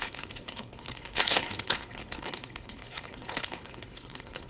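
Foil wrapper of a Topps Chrome baseball card pack crinkling and tearing as it is ripped open by hand, in uneven crackling bursts. The loudest burst comes about one and a half seconds in.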